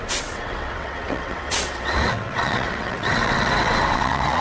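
Heavy diesel truck running with a low rumble, with two short hisses of air brakes being released. It grows louder over the last second and a half.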